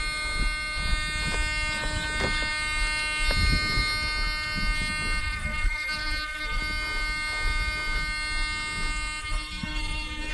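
Steady, high-pitched electric whine of many even tones from a powered-up electric ducted-fan RC jet, with low irregular thuds.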